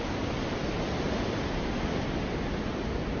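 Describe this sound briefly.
Wind blowing steadily: a dense, even rushing sound with no gusts or breaks.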